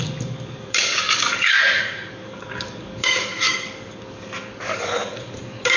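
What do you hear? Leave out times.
A plastic spoon scraping and knocking against a metal pressure-cooker pot as boiled carrot slices are scooped out and dropped into a plastic mixer jar, in irregular clatters with a few dull thuds.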